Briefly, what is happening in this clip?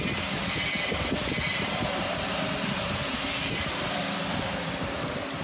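Irregular metal knocking and scraping as a gloved hand works a shear die and its side lock screw tight in the machine.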